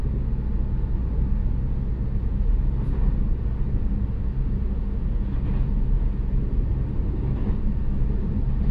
Shetou Township, Changhua County - Train compartment
In a railway carriage, from Yongjing Station to Shetou Station